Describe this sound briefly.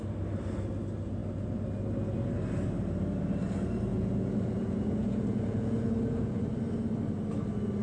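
City bus engine and drivetrain heard from inside the bus.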